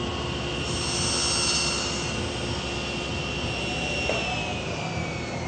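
Table saw running with a steady whine, cutting through a piece of wood on a sled about a half to two and a half seconds in. About four seconds in there is a click, and then the blade's pitch falls steadily as it spins down.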